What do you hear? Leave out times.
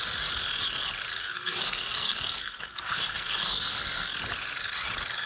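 Electric RC buggy (Redcat Cyclone XB10) heard from on board while driving on a carpet track: the electric motor and gear drive whine, rising and falling over and over with the throttle, over a steady hiss of tyres on carpet.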